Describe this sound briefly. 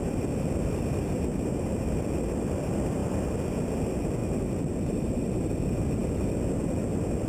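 Loud, steady wind and road rumble on a camera mounted on the hood of a BMW M3 convertible driving an autocross run, with the car's engine mixed in underneath.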